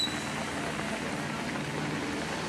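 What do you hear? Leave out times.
Heavy rain falling onto shallow floodwater, a steady dense hiss.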